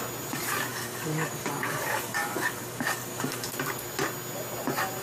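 Scattered light clicks and taps from a black nonstick pot being handled while oil is wiped around its bottom with a paper towel.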